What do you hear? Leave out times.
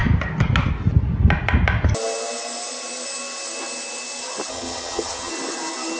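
Hand chisels and gouges scraping and cutting into small wooden wheels, with a run of sharp clicks from the blade.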